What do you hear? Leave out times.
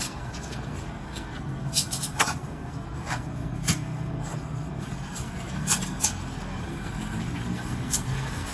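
Construction noise: a steady low rumble throughout, with scattered sharp clicks and taps of metal tongs and chopsticks against the electric cooking pot as instant noodles are mixed.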